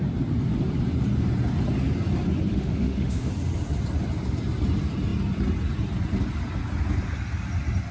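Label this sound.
vehicle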